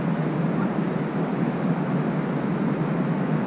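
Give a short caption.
Steady wind noise, an even hiss with no distinct events.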